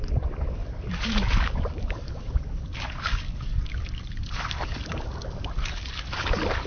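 Boots wading through shallow floodwater and mud, sloshing and splashing in about four separate bouts of steps over a steady low rumble.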